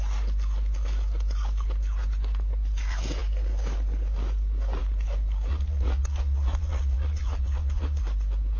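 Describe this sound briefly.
Crunching and biting into chunks of frozen yellow ice, with many sharp crackles and crunches, over a steady low hum.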